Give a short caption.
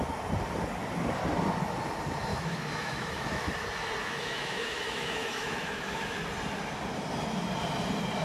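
Container freight train hauled by a pair of Class 90 electric locomotives passing close by. The wagons make a continuous loud rumble and clatter on the rails.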